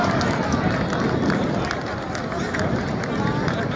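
Scattered calls and shouts from footballers and onlookers on the pitch, over steady background noise.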